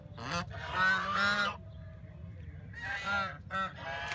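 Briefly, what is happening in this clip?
White domestic geese honking together, in quick bouts of repeated loud calls with short pauses between the bouts.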